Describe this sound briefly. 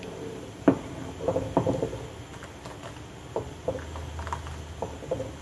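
A wooden spoon stirring a thick milk-based flan mixture in a saucepan.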